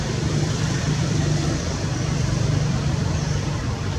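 A steady low motor hum, like an engine running nearby, over an even background hiss.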